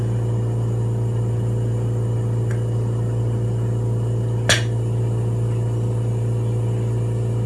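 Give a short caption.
Puritan Bennett 840 ventilator running its short self-test with the patient Y blocked.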